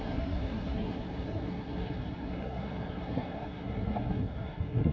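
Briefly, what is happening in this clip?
A train passing at speed: the cars rumble by with wheels clattering over the rail joints.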